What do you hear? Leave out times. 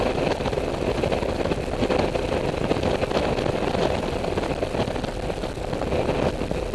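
Honda Silver Wing maxi-scooter riding at a steady cruising speed: engine running evenly under wind and tyre noise, with a steady hum held throughout.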